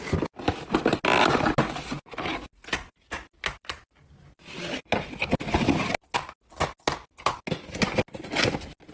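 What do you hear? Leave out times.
Handling noise of coffee-pod restocking: irregular clicks, taps and rustles as Dolce Gusto plastic capsules and their cardboard boxes are handled and the pods are slotted into a wire capsule tower.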